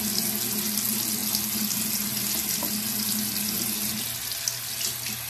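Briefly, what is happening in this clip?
Bathroom faucet running steadily into a sink basin, the water splashing over a silicone brush-cleaning mat held under the stream, with a few light knocks.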